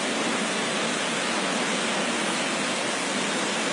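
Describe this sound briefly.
Waterfall pouring down a rock face into a rocky stream.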